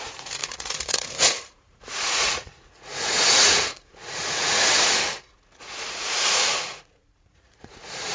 Captured using a Røde NT2000 set to its omni configuration and a Zoom H6 recorder.
Cutting and some denoising in iZotope RX7.
Recorded as part of my "One sound per day 2018"-project.
Would love to hear what you're using it for.